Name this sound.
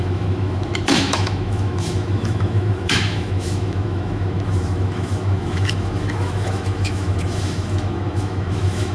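pistol case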